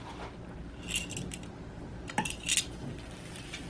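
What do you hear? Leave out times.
Metal kitchen tongs clicking and clinking repeatedly against a Dash mini waffle maker while a slice of Spam sizzles faintly on its hot plate.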